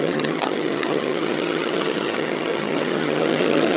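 Steady, distant engine drone, getting slightly louder near the end, with a few faint clicks in the first second.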